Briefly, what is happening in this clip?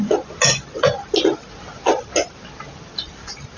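Soft, irregular clicks and smacks of eating at close range, about eight scattered through the stretch.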